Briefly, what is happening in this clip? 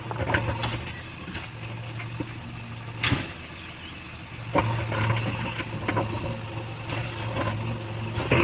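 JCB 3DX backhoe loader's diesel engine running steadily while its bucket digs and shifts loose rocks, with scattered knocks of stone on stone.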